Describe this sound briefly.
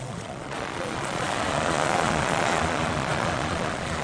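Sea surf: small waves breaking and washing up a beach.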